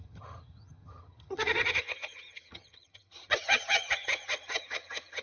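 An animal bleating, like a goat: two loud, high-pitched, quavering calls, a short one about a second in and a longer one from about three seconds in.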